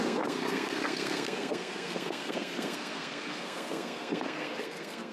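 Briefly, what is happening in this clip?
City street traffic with motorbikes and scooters, a steady rumble that gradually fades, with scattered sharp clicks and knocks.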